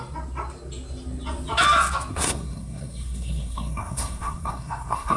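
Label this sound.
animal calls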